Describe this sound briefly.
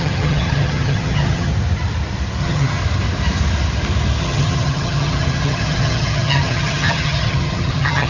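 CSX diesel-electric freight locomotives running with a steady low engine rumble.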